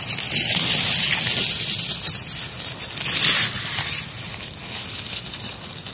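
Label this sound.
rustling litter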